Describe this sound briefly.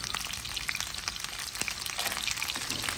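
Freshwater crabs frying in hot lard in a pot: a steady sizzle with many small crackles and pops of spitting fat.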